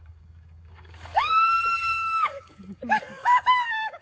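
A woman screaming as a bucket of ice water is dumped over her head: one long high-pitched scream starting about a second in, then a few short shrieks near the end.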